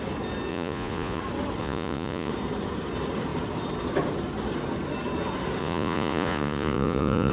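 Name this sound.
railroad crossing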